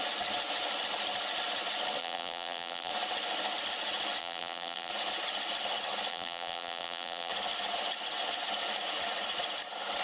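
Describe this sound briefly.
Homemade ball-bearing motor: an old washing-machine rotor spinning in its two ball bearings, driven by AC passed through the bearings, with the bearings' steel dust caps removed.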